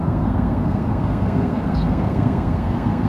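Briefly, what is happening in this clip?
Steady low rumble of a tug and a large container ship moving through the harbour, with a few faint short chirps above it.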